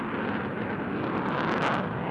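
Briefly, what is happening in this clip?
Boeing F-15QA jet fighter with twin General Electric F110-GE-129 turbofans running hard as it pulls up into a steep climb. A steady, dense jet noise.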